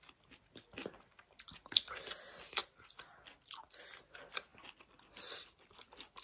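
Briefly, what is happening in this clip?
Close-miked eating of instant noodles.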